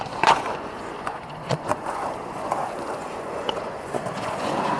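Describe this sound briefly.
Skateboard wheels rolling over rough pavement, with sharp clacks of the board striking the ground a few times.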